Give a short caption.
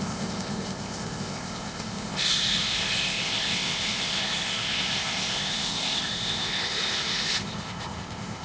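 Shop-built circular sawmill running with a steady engine drone.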